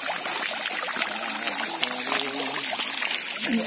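Garden pond fountain, its jet of water spraying up and splashing steadily back into the pond. Faint voices come in during the second half.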